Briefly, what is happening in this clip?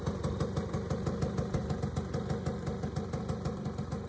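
Honda EZ-9 mini bike's small two-stroke engine idling steadily on its stand, its exhaust pulsing evenly.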